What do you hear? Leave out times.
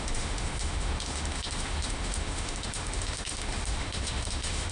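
Steady rain falling on wet pavement and puddles: an even hiss with many separate drops ticking close by, over a low rumble.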